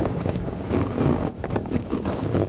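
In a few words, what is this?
awning fabric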